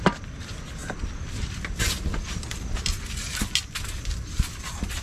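A steady low rumble with scattered light clicks and knocks, the sharpest just after the start and another near the end.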